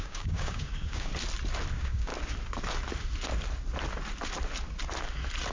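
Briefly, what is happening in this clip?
Footsteps of a hiker walking steadily along a dirt forest trail covered in fallen leaves, a continual run of soft crunches and scuffs, over a steady low rumble.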